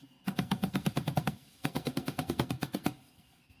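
Hand-held pneumatic hammer tool striking the sheet metal of a car's door pillar in two rapid runs of about a dozen strikes a second, each lasting a second or so, with a short pause between.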